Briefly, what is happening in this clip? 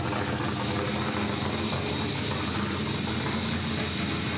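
LS V8 engine in a Nissan 240SX drift car, running steadily at low revs.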